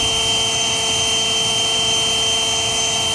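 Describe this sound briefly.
Bee vacuum motor running steadily with a constant high whine while its hose sucks honeybees off an exposed comb colony.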